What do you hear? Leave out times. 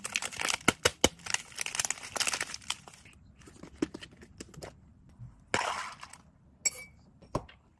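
Clear plastic packaging crinkling and dry hamster food (dried flower and vegetable flakes) rustling as it is handled and poured into plastic boxes, with many sharp clicks and taps.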